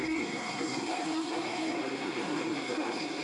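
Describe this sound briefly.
Electric air blower forcing air into a coal-fired foundry furnace: a steady rush of air with a constant hum.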